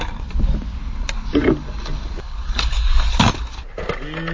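Skateboard wheels rolling on paving with a series of clacks and knocks from the board, the loudest about three and a half seconds in. Near the end a man's voice sounds briefly.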